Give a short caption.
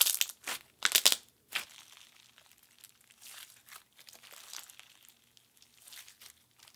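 Hands squeezing and kneading a thick slime full of small add-ins, making irregular bubble pops and crackles.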